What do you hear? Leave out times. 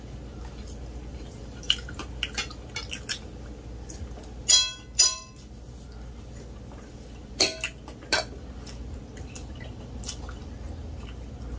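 Forks clinking and scraping on plates now and then during a meal.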